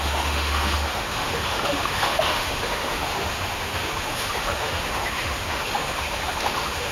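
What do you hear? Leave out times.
Shallow stream trickling steadily as a golden retriever wades through it.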